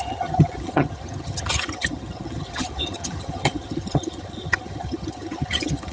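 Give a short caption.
Soaked grains and lentils tipped into the steel drum of a stone wet grinder.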